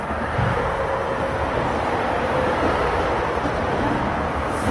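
Steady rumble of a passing vehicle, holding level without a break, with a faint steady tone in the middle.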